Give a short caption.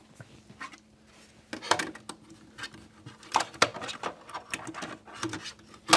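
Plastic cover caps being fitted onto a Blum Aventos HL lift mechanism inside a plywood cabinet: a series of irregular sharp clicks and knocks as the caps are handled and snapped into place.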